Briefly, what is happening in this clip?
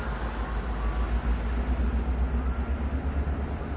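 Diesel locomotive hauling a passenger train, approaching from a distance: a steady low rumble.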